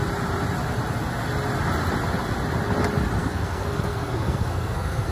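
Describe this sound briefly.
Komatsu D31P crawler bulldozer's diesel engine running steadily with a low drone.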